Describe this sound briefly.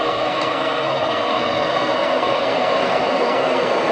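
Digital (DCC) sound decoder in a model Irish Rail A class diesel locomotive, playing a recorded diesel engine running steadily through the model's small speaker as the locomotive moves with its train, with some rattle.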